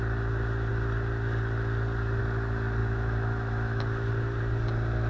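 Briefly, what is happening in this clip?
Outboard motor driving an inflatable boat upriver at a steady throttle: an even, unchanging engine drone.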